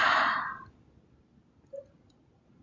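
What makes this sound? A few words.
phone handling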